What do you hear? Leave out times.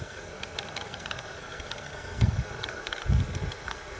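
Outdoor field ambience: insects buzzing, a few faint short bird chirps, and low gusts of wind on the microphone coming and going, with scattered light clicks.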